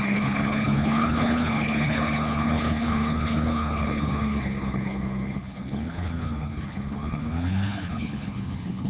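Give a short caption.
Engine of a motorcycle-powered crop sprayer running as it drives along the field rows, growing louder as it comes closer.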